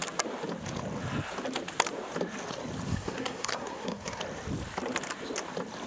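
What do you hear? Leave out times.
Rowing shell being sculled at racing pace: oar blades working the water, sharp clicks from the oars turning in the oarlocks, water rushing along the hull, and wind on the microphone.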